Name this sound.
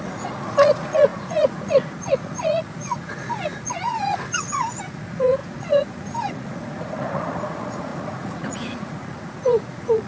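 dog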